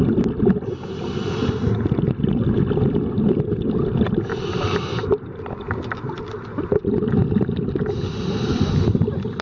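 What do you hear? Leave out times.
Scuba diver's breathing through a regulator, heard underwater.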